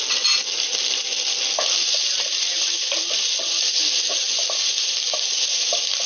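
Sliced peppers and onions sizzling in hot oil in a pot while a spatula stirs them. A steady sizzle runs under repeated short scrapes of the spatula against the pot.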